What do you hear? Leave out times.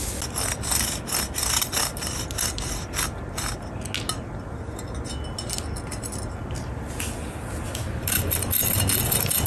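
Serrated bread knife sawing through a small sponge cake, a scratchy rasping made of quick back-and-forth strokes. It comes in two spells.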